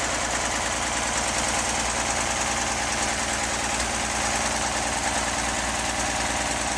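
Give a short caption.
A 1946 Caterpillar D6 crawler dozer's diesel engine idling steadily at an even pace.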